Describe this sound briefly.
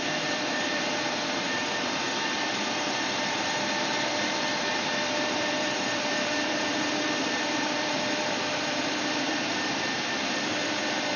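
CNC router spindle routing grooves into MDF.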